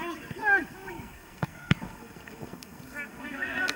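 Footballers shouting on the pitch, with two sharp thuds of a football being kicked, close together a little under two seconds in.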